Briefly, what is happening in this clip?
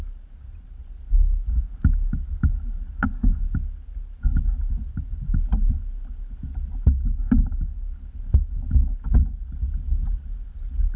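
Ocean chop slapping against a fishing kayak's hull, with a heavy rumble of wind on the microphone and scattered sharp knocks.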